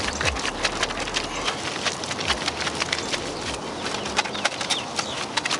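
Wet chenille wash mitt scrubbing a soapy, foam-covered chrome wheel: a dense, irregular run of wet clicks, squelches and crackling foam.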